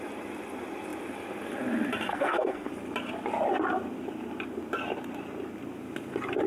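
Metal ladle stirring chicken pieces in a large aluminium pot: a few soft scrapes and light clinks against the pot from about two seconds in.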